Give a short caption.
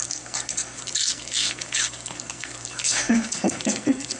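Miniature Pekingese crunching and chewing pieces of raw apple: irregular wet crunches and mouth smacks.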